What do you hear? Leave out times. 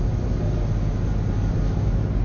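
Steady low drone of a fishing processor vessel's engines and deck machinery.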